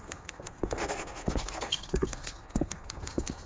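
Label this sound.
knocks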